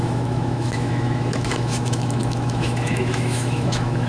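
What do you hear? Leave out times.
Red plastic spatula cutting into a cheese-topped casserole in a foil pan and lifting a slice onto a plate: a few soft scrapes and clicks over a steady low hum.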